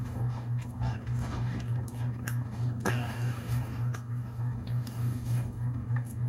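Chewing and biting a crumbly pan dulce cookie close to the microphone, with small mouth clicks and a brief louder crackle about two and a half seconds in. A steady low hum pulses under it about four times a second.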